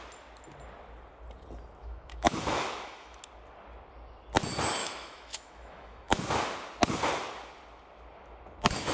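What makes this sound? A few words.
pistol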